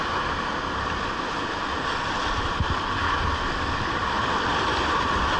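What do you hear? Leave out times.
Steady rush of whitewater in a river rapid, with scattered low thumps and bumps.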